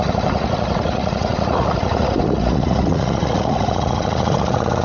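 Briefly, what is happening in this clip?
Royal Enfield Continental GT 650's parallel-twin engine running under way, with wind and road noise.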